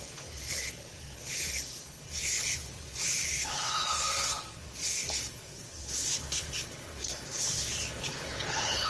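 Green banana being shaved lengthwise into thin slices with a hand slicer: a scraping rasp with each stroke, about one a second. A short pitched call sounds about three and a half seconds in and again near the end.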